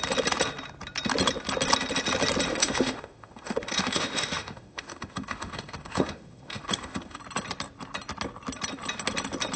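Forward sprag assembly being twisted back and forth inside a 4L60E forward input drum, rattling and clicking against the overrun clutch plates as it is jiggled to engage both frictions. Bouts of fast clicking, with short pauses about three and a half seconds in and near the end.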